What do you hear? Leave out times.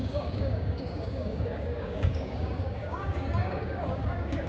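Basketball bouncing on a gym's hardwood floor during a game, with a steady hubbub of player and spectator chatter echoing around a large hall.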